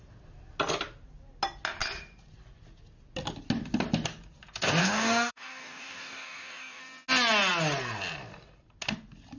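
Electric spice grinder grinding dried garlic and salt into powder. Its motor spins up with a rising whine about four and a half seconds in, runs steadily for a couple of seconds, then winds down with a falling whine. A few knocks of the grinder cup and lid come before it.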